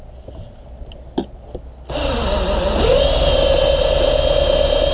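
Ryobi 18V cordless drill starts about two seconds in after a few small clicks and runs steadily, its whine climbing to a held pitch about a second later, as it turns a suction-cup winder that pulls the cutting wire through the windshield's urethane.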